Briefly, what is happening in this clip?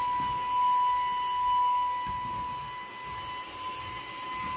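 Saker mini cordless handheld vacuum with its brushless motor running steadily in a high-pitched whine as it sucks spilled flour and dust off the floor.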